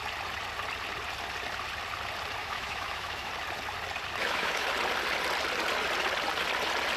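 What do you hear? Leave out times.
Shallow brook water running over stones and a small cascade, trickling and babbling. It grows louder in four sudden steps, from a soft trickle to fast rushing water.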